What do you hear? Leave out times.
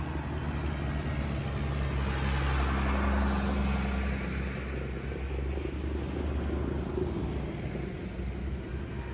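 Diesel tractors driving past close by one after another, a steady low engine drone that swells as each one passes, with tyre noise on the wet road.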